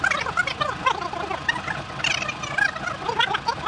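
Birds chirping and chattering throughout, a busy run of short calls that rise and fall in pitch.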